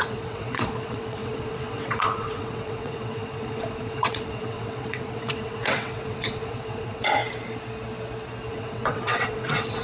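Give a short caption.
A fork clicking and scraping against a nonstick frying pan as pork chops are pushed and turned in thick tomato sauce, with soft squelches from the sauce.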